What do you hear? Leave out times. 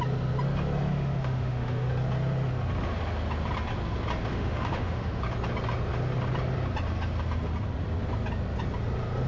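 Can-Am side-by-side UTV engine running as it drives along a dirt trail, its note rising and falling as the speed changes.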